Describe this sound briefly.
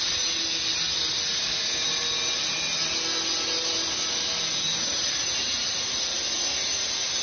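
Steady, loud machine noise with a strong hiss, holding an even level with no breaks.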